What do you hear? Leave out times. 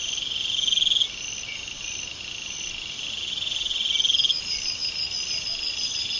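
Insect chorus.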